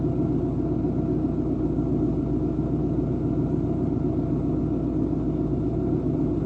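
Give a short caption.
Steady low rumble with a faint constant hum, unchanging throughout, with no calls, splashes or other distinct sounds.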